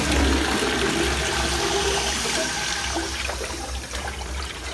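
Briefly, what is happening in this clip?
Universal Rundle 1.6 gpf toilet flushing.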